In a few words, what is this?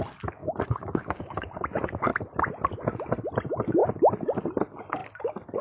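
bottle filling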